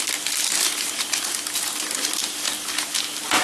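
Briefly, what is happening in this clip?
Clear plastic bag crinkling as it is handled and snipped open with scissors.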